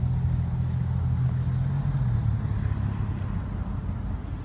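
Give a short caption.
Diesel locomotives drifting closer with a steady low engine rumble.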